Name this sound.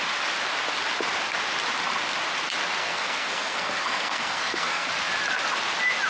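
outdoor ambience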